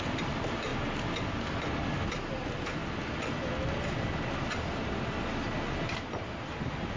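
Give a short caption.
Kitchen knife chopping green leaves on a cutting board: many quick, irregular taps of the blade against the board over steady kitchen background noise.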